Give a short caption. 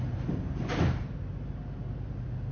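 Inside an SRT Red Line electric commuter train standing at a station.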